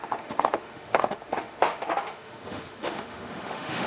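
Clear plastic blister pack being handled, giving a run of irregular crackles and clicks that thin out after about two seconds.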